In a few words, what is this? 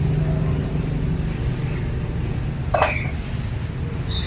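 motor hum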